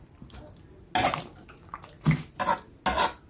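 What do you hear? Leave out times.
Ladle clinking and scraping against the pot while stirring and scooping soup.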